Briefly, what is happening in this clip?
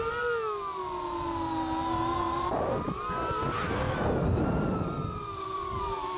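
FPV racing drone's brushless motors and propellers whining, heard from the camera on the drone itself.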